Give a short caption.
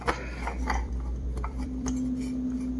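Metal parts of an Ultrasabers Spectre lightsaber hilt being handled and screwed together: a string of small clicks and taps.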